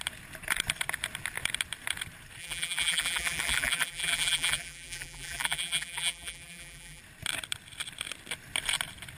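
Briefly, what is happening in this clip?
Mountain bike rolling over a gravel track: tyres crunching on loose stones, with rattles and sharp knocks from the bike over bumps.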